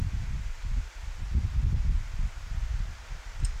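Low, uneven rumble of wind buffeting the microphone, with a faint click near the end.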